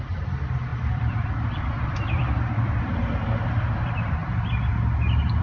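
Steady low hum of an idling engine, with a few short bird chirps over it.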